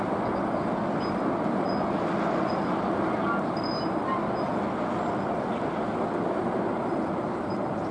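Steady, dense harbour background noise with no distinct event, flecked with faint short high peeps now and then.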